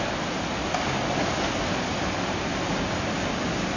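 Steady rushing of a small waterfall and whitewater rapids pouring through a rock gorge.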